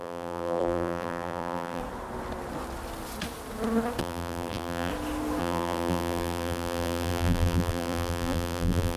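Honey bees buzzing around an opened hive, a hum of many bees whose pitch wavers. A sharp crack about three seconds in as the bee-covered inner cover comes off, and a few low bumps near the end.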